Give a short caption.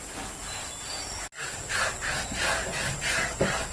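Insects droning steadily in a high, even tone.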